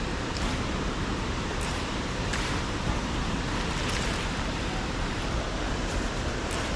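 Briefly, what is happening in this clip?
Tailwater river flowing fast over rocks: a steady rushing noise, with brief brighter splashes now and then.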